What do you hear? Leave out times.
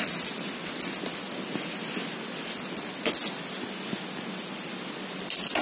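A feather cat-teaser wand being shaken to lure a cat, jingling and clicking metallically in several short bursts.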